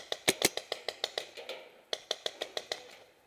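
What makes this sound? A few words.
paintball marker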